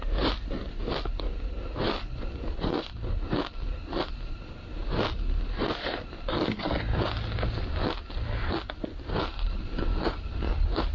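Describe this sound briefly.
Ice being bitten and chewed.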